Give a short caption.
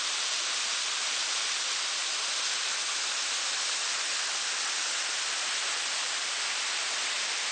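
Waterfall pouring over a rock ledge onto boulders, a steady loud rush of water heard close to the falls.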